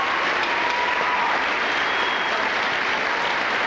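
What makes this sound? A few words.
applause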